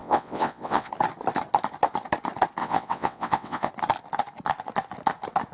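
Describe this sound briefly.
Several horses' hooves clip-clopping on a tarmac lane: a quick, irregular run of sharp knocks.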